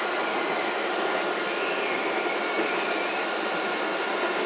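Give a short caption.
CTA 3200-series rapid transit car running, heard from inside the car: a steady rumble of wheels and motors on the track.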